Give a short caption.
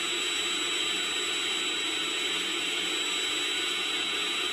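Milwaukee M18 compact cordless hand vacuum running flat out on an M18 5.0Ah battery, its motor giving a loud, steady high whine over a rush of air. The intake is choked with a thin sleeve and a wet tissue, so the motor is running under load.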